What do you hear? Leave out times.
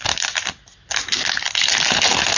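Foil Yu-Gi-Oh! booster pack wrapper being torn open and crinkled in the hands, in several short spells of crackling.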